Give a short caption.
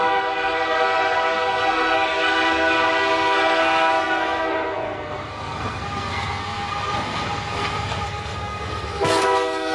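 Canadian Pacific Holiday Train's diesel locomotive sounding its air horn in long blasts as it approaches.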